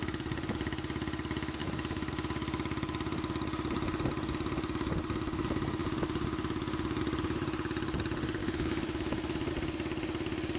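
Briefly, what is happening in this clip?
Motorcycle engine running steadily at cruising speed, with wind and road noise from travelling alongside it.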